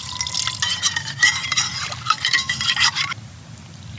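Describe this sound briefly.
Water splashing and sloshing in a small saucepan as it is rinsed out by hand, with light clinks against the pot.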